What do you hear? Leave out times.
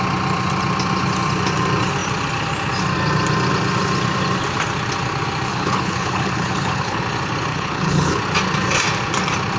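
John Deere 6115 M tractor's diesel engine running steadily while it drives a hydraulic timber-loader crane.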